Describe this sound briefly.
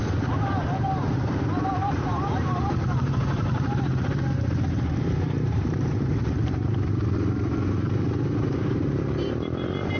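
Motorcycle engine running steadily under way with road and wind noise.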